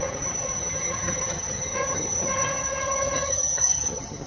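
Heritage steam train's wheels and brakes squealing as the carriages slow alongside a station platform. Several steady shrill tones sound over a low rumble, rise to a loud peak and then cut off about four seconds in.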